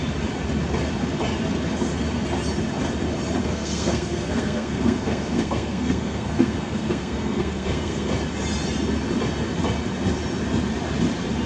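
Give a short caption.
LHB passenger coaches of an Indian Railways express rolling past, wheels running over the rails in a continuous loud rolling noise.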